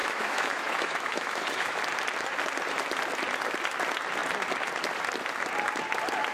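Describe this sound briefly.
A large crowd applauding in a school gym: many hands clapping in a dense, steady patter.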